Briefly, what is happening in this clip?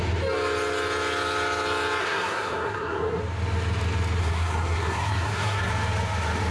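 Canadian Pacific GE ES44AC and AC4400CW diesel locomotives rumbling as they approach and pass, sounding two long horn blasts.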